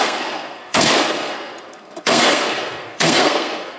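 An AK-pattern 7.62 rifle firing four aimed semi-automatic shots about one a second. Each sharp report is followed by a long fading echo.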